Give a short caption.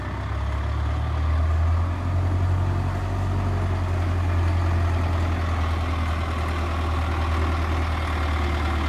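Caterpillar 920 wheel loader's diesel engine running as the machine drives and manoeuvres.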